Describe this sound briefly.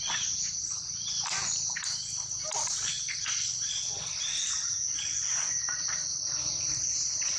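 Steady high-pitched drone of insects in the forest.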